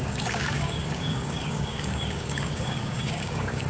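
Water lapping and light splashes at the water's edge over a steady low hum, with a faint, quickly repeated high chirp.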